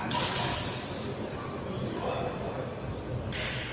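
Two sharp hits echoing in a large sports hall, about three seconds apart, with a brief high squeak between them, typical of shuttlecock strikes and shoe squeaks on a badminton court.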